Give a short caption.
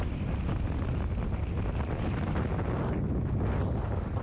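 Loud, steady wind rumble on the microphone, heaviest in the low end and fluttering in level.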